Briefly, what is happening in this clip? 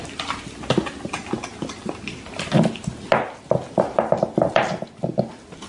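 A Great Dane gnawing a raw deer shank bone: irregular clicks and crunches of teeth on bone.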